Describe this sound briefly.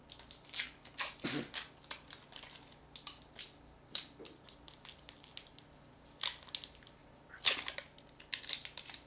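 Scattered small clicks, scrapes and tearing sounds of a smartphone being taken apart by hand, prying at its glued-in battery, which is hard to pull out.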